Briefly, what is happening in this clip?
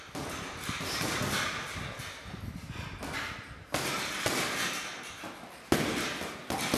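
Gloved punches thudding into a heavy punching bag, several sharp hits among many lighter knocks, over a dense noisy background.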